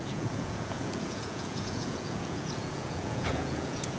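Steady low outdoor background rumble with a few faint ticks, starting after an abrupt cut just as the sound begins.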